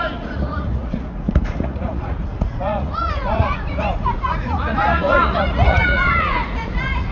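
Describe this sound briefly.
Children and adults shouting calls across a youth football pitch during play, voices rising and falling in pitch.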